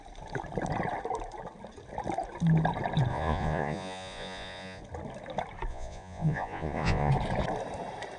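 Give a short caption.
Scuba diver's regulator breathing underwater.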